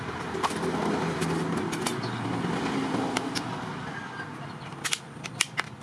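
Sharp clicks and taps of a hard plastic fan blade being handled and cut, scattered through and bunched together near the end, over a low motor hum that swells and then fades.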